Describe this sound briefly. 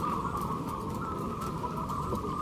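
Many caged zebra doves (perkutut) cooing at once, their calls overlapping into one continuous chorus, over steady low background noise.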